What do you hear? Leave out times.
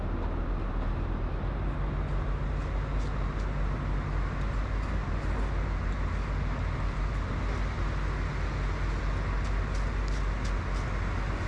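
Steady low motor-like rumble with an even hiss, with faint scraping strokes of a broad blade over swordfish skin.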